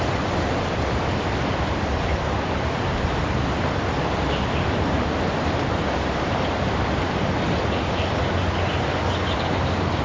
石頭埔, 淡水區, New Taipei City - Bird and wave sounds
Sound of the waves, Bird sounds, ruins
Zoom H2n MS+XY